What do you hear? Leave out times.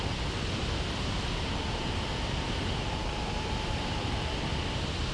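Loud, steady rush of wind from a wingsuit in freefall, blowing over the helmet camera's microphone. A faint wavering whistle comes and goes through the first two-thirds.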